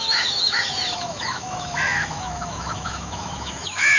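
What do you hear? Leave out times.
Wetland birds calling.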